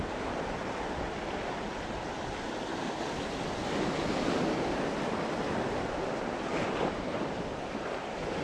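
Sea surf breaking and washing over shore rocks, with wind buffeting the microphone.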